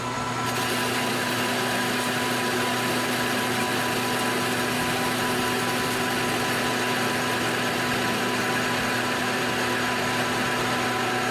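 Metal lathe taking a facing cut across the end of a 1144 Stressproof steel bar, about 0.040 in deep: a steady motor and gear hum with a few held tones, and the even rushing noise of the carbide tool cutting, which comes in about half a second in and then holds steady.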